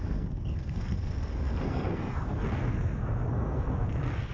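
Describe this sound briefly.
Wind buffeting the microphone of a helmet- or body-mounted action camera as a skier descends a groomed piste.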